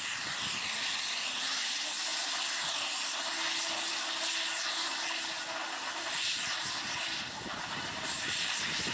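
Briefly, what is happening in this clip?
New Holland T7 tractor towing a McHale round baler as it picks up and bales grass silage: a steady, loud mechanical noise of engine and baler working.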